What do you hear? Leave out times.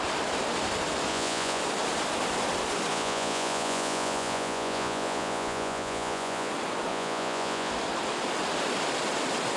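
Sea surf washing in over the shore.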